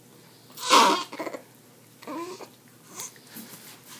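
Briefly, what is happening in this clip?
A baby and a small pet dog playing together: a few short vocal sounds over a quiet room background.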